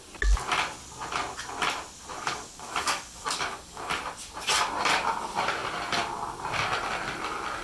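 A cat pawing at a Catit Senses Super Roller Circuit, a ball rattling and rolling in its plastic track: a sharp knock about half a second in, a run of quick clicks and clatters, then a steadier rolling sound from about six seconds on.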